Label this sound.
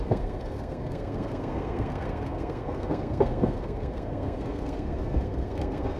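cog railway train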